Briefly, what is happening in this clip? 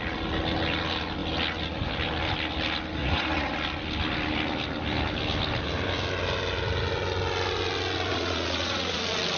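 Sopwith Snipe biplane's rotary engine and propeller droning steadily in flight.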